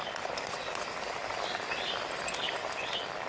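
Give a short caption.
Urad dal vadas deep-frying in hot oil: a faint, steady sizzle, with a few sharp clicks.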